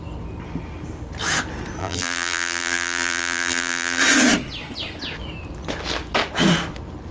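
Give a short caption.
Cordless drill running in bursts as it bores into the edge of a wooden speaker-box panel.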